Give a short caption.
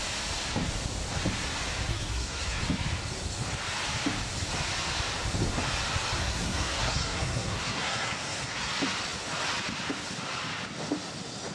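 Ride in a carriage behind a BR Standard Class 4 2-6-4 tank steam locomotive, heard at an open window: the coach wheels clicking over rail joints, with the engine's steam exhaust beating and hissing.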